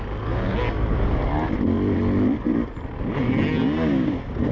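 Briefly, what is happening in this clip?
A 2017 Yamaha YZ250's two-stroke single-cylinder engine revving hard and falling back again and again as the throttle is opened and closed.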